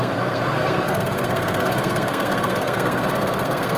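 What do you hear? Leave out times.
LeBlond 12" heavy-duty lathe taking a steady facing cut on a cast iron flange with a carbide tool. It is an interrupted cut: the tool strikes the out-of-round, band-sawn blank at each turn.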